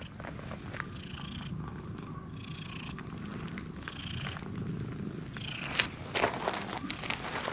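A cat purring close by, a steady pulsing low rumble, with a few brief scratchy noises about five and a half seconds in.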